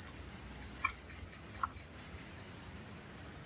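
Steady high-pitched insect chorus, typical of crickets, with a couple of faint short chirps about a second and a half and one and a half seconds in.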